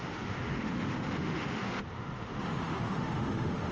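Ocean surf washing onto the shore, with wind buffeting the microphone. The surf swells over the first two seconds, drops abruptly, then carries on.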